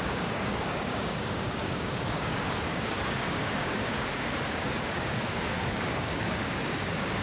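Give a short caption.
Swat River white water rushing over and between large boulders in rapids: a loud, steady, unbroken rush of water.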